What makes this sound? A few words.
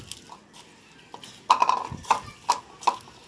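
dog chewing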